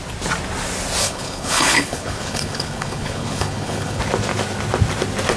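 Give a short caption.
Soft rustling of a rain jacket's fabric with a few small clicks as it is fastened by hand, over quiet room tone with a faint low hum.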